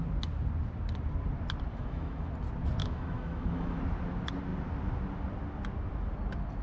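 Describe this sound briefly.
Street traffic rumbling steadily.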